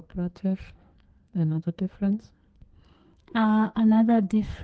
The interview with Nosiku Mundia was recorded shortly after her return from Binga where she accompanied Maria Ntandiyana and Cleopatra Nchite, two representatives of Sinazongwe women clubs on a visit to the women’s organisation Zubo Trust. Nosiku is still excited. As for the other two women, it was her very first international journey into unknown territory... in the interview, Nosiko reflects on her role as the record-keeper, the one who documents the event in service for the others to assist memory and for those back home so even they may learn by listening to the recordings. Here i ask her about any differences in the lives of women she may have noticed...
the entire interview with Nosiku is archived here:
Sinazongwe, Zambia, 27 August 2018, 16:30